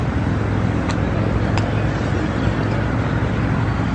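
An idling engine's steady low drone, with two faint ticks about one and two seconds in.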